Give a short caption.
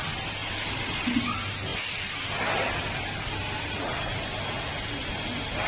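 Steady running noise of an automatic molded pulp tableware production line: a constant high hiss over a low hum and a faint steady whine, with a few brief louder swells of hiss.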